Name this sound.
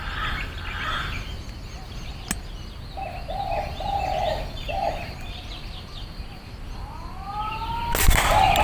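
air rifle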